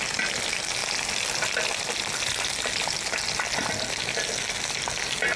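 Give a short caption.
Homemade pork-and-chicken sausages frying in hot clarified butter in a cast-iron skillet: a steady sizzle with scattered crackles and pops.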